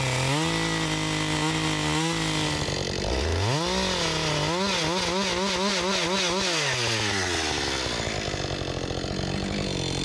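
Gas chainsaw cutting through a thick wooden fish carving to thin it down. The engine holds steady, revs up sharply a few seconds in, its pitch wavering quickly as the chain bites, then drops back and stops near the end.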